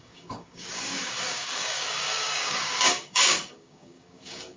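Cordless drill/driver running steadily for about two seconds as it drives a screw at an angle into melamine board, then two short, louder bursts in quick succession.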